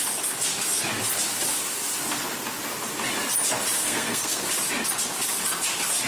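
RJE Magellan LD automatic corrugated box maker running, a steady mechanical clatter over a hiss, dotted with many small clicks and knocks.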